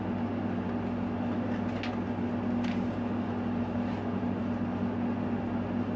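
A steady low hum with room noise, with a few faint short clicks about two seconds in from plastic forks against foil takeout trays.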